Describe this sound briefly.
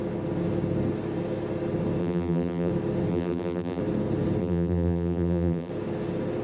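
DB Class 612 RegioSwinger diesel multiple unit heard from inside the passenger compartment while running, with the steady drone of its underfloor diesel engines over a low rumble from the running gear. The low rumble eases briefly a few times.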